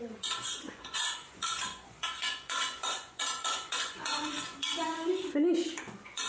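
Fingers scraping and knocking food around a metal eating plate. There are about two strokes a second, and the plate rings briefly with each one.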